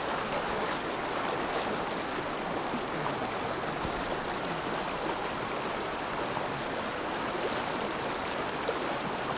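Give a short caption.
Shallow rocky river running fast over stones: a steady rush of water.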